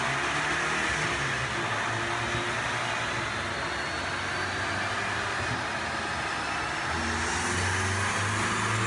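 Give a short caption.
Ford Mustang's engine at full throttle on a chassis dynamometer during the first dyno pull on its new engine, the revs climbing steadily under load.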